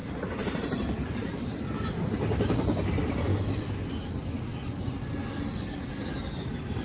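Double-stack intermodal train's container well cars rolling past close by at high speed: a steady rush and rumble of steel wheels on rail, swelling loudest about two and a half seconds in.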